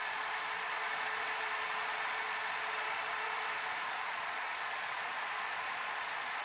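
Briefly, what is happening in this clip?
Router spindle on an MPCNC running at full speed, its single-flute end mill cutting 6061 aluminum plate at 1.1 mm depth with no air blast. It makes a loud, steady high whine over the hiss of the cut, shifting slightly in tone a few times.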